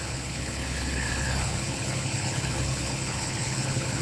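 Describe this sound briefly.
Metal lathe running with a steady hum as a cutting tool turns a metal goblet blank.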